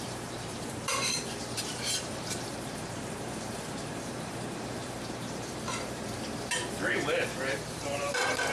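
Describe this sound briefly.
Beef patties, onions and French toast frying in stainless steel pans on a gas range, a steady sizzle.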